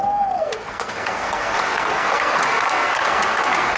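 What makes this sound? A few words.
applause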